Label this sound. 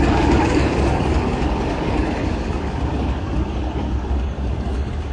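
diesel locomotive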